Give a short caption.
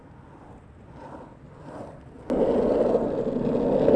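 Cruiser skateboard wheels rolling on rough asphalt: a steady rumble.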